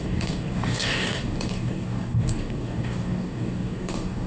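A handful of separate computer mouse clicks, spaced irregularly, over a low steady hum.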